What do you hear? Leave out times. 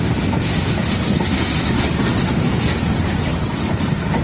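Hopper wagons of a coal freight train rolling past: a steady heavy rumble of steel wheels on rail, with frequent sharp clicks and clanks as the bogies pass over the rail joints.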